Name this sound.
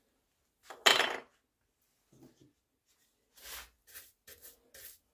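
brush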